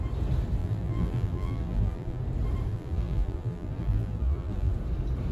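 KiHa 40 diesel railcar running at speed, heard from inside the cabin: a steady low rumble, with a few faint, short, high-pitched squeaks.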